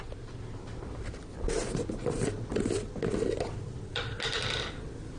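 Scattered light clicks, knocks and scuffs as a glass jar of honey is handled and its lid twisted off, with a brief crackling rustle near the end.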